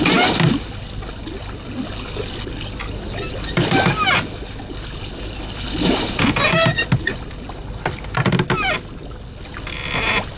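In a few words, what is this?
water splashing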